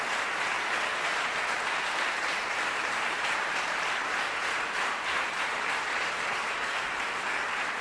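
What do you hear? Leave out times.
Audience applauding.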